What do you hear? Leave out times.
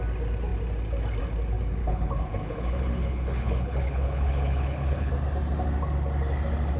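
Farm tractor's engine running steadily while hitched to a loaded boat trailer on sand.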